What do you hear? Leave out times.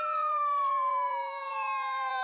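Fire engine's low diesel rumble.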